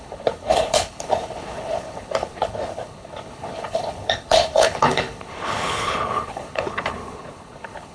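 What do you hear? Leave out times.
A handheld cutter snipping through the rubber bands that hold a cardboard insert to a plastic toy vehicle, with irregular sharp snips and clicks as the plastic and cardboard are handled.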